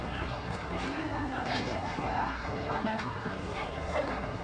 Soundscapes > Urban
250730 162907 PH Night market in Calapan
Night market in Calapan city. I made this recording in a small outdoor market where you can find many kinds of street food (called night market even if it’s also opened in the afternoon and evening), in the downtown of Calapan city (oriental Mindoro, Philippines). One can hear the vendors selling their yummy food, as well as lots of customers (mostly students) passing by, chatting and buying. Recorded in July 2025 with a Zoom H5studio (built-in XY microphones). Fade in/out applied in Audacity.
afternoon, ambience, atmosphere, busy, buyers, buying, Calapan-city, conversations, customers, evening, field-recording, food, hubbub, lively, market, outdoor, people, Philippines, sellers, selling, soundscapes, street-food, students, urban, vendors, voices, walla